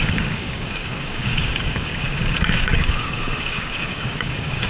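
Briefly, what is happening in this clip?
Mountain bike riding fast down a dirt flow trail: tyres rolling over the packed dirt and wind on the microphone make a low rumble, while sharp irregular clacks of chain and frame ring out over the bumps. A high buzz comes and goes in spells, typical of the rear freehub while coasting.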